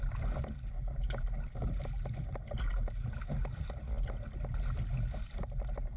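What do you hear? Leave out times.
Water splashing and lapping against the nose of a moving stand-up paddleboard, picked up close to the waterline, over a steady low rumble with frequent small splashes.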